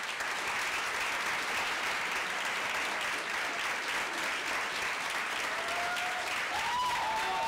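Theatre audience applauding, a dense steady clapping at a curtain call.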